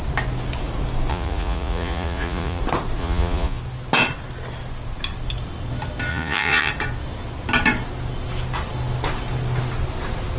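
Dishes, pots and metal utensils clinking and knocking: scattered sharp clinks, one of which rings briefly about six and a half seconds in, over a steady low hum.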